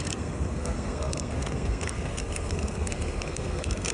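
A plastic snack wrapper crinkling and crackling as a macaque handles it, with a few sharp crackles, the loudest at the start and about four seconds in, over a steady low rumble.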